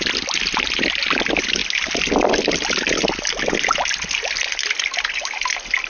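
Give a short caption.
Steady trickle of running water, a fine crackling hiss.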